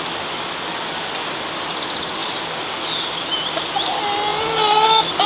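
Brown domestic hen giving a drawn-out, slightly wavering call of about a second near the end, followed by a short higher note, over faint high chirps.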